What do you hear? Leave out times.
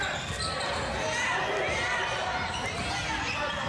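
A basketball bouncing on a hardwood gym floor during play, with indistinct voices of players and spectators throughout, echoing in a large gym.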